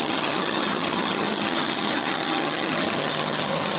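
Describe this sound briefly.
Diesel railcar engine idling: a steady, unchanging drone from a Kominato Railway KiHa 200 standing at the platform.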